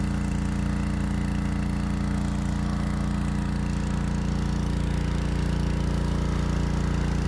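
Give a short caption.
Pressure washer running steadily, its small engine droning under the hiss of the water jet spraying the car's hood and windshield.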